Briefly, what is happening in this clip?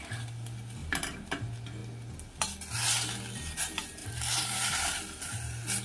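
Wooden spoon stirring dried fruit in a little simmering water in a stainless-steel saucepan: wet scraping and squelching, with the spoon knocking on the pan now and then.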